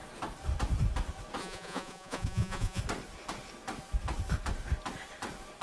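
A runner's feet striking a treadmill belt at a running pace: a soft, steady rhythm of thuds.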